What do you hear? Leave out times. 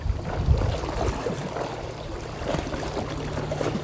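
Wind gusting on the microphone by the sea.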